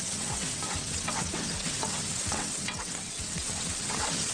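Chopped garlic and onion sizzling in hot olive oil in a frying pan, stirred and scraped around with a wooden spatula in repeated strokes.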